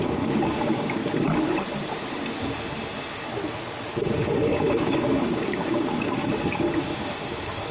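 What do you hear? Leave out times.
Scuba diver breathing through a regulator, heard underwater.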